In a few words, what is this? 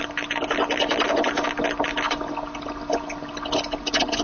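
pencil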